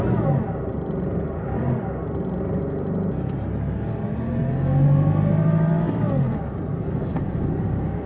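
Toyota Hilux 5L four-cylinder diesel engine heard from inside the cab while driving. Its pitch climbs as it pulls, then drops away about six and a half seconds in.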